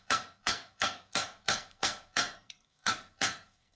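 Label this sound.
blacksmith hammering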